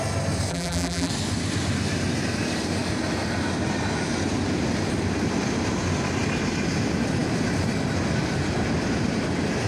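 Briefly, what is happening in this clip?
Freight locomotive's air horn blowing for the grade crossing.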